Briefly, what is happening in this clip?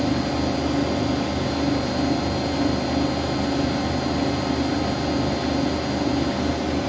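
Siemens Siwamat iQ 716 front-loading washing machine spinning at high speed, with a steady motor whine.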